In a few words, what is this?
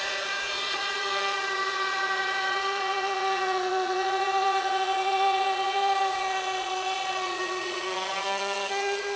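router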